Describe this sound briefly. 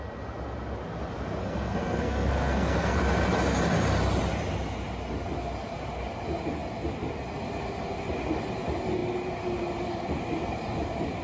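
Locomotive-hauled train of new passenger cars, in transit as freight, passing through a station.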